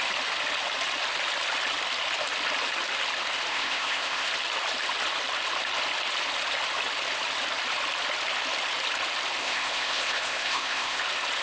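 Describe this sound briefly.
A small stream running, a steady, even rush of flowing water with most of its sound in the higher range.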